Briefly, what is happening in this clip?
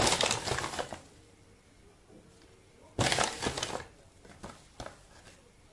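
A small spoon scooping besan (gram flour) from its packet and tipping it into a plastic mixing bowl. It comes as several short scraping, rustling bursts.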